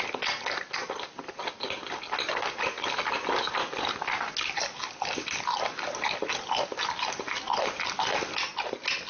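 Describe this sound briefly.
Close-miked eating of a kielbasa sausage: repeated biting and chewing with a dense run of wet smacking and clicking mouth sounds.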